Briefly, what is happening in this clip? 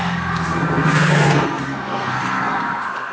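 A motor vehicle passing by.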